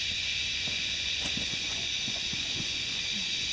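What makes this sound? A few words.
cicada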